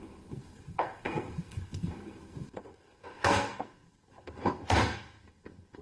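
Bath cabinet being pushed into place under the bath against its metal frame: a few light knocks, then two sharp thunks about a second and a half apart as the cabinet meets the frame, which it fixes to by magnets.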